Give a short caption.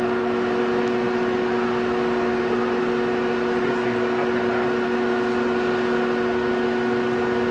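Amada Togu III punch and die grinder running, a steady hum and whine of several fixed tones that does not change in pitch or level.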